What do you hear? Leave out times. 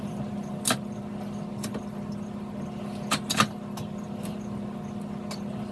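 Hands handling heat-resistant tape and a glass cutting board: scattered light clicks and taps as tape pieces are pulled off and pressed down, over a steady low hum.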